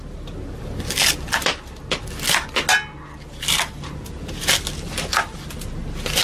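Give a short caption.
Kitchen knife chopping through water spinach stems onto a wooden cutting board.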